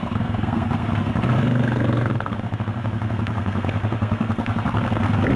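ATV (quad bike) engines running, with a louder burst of revving about one and a half seconds in.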